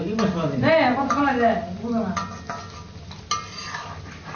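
Onion fritters (piyaju) sizzling in hot oil in an aluminium karai, turned with a slotted metal spoon that clicks and scrapes against the pan through the second half.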